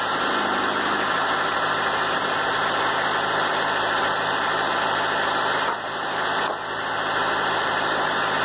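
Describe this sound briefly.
Wood-Mizer portable sawmill's engine running steadily.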